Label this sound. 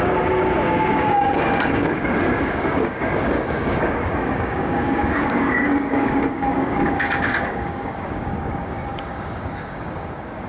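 commuter train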